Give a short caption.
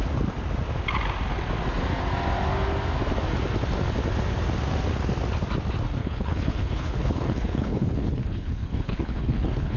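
A car driven hard, heard from outside the driver's window: the engine revs up and down through acceleration and braking, over constant wind and tyre noise.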